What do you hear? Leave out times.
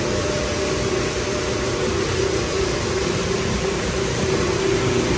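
Rotary floor buffer running steadily, its motor humming as the pad spins over a hardwood floor.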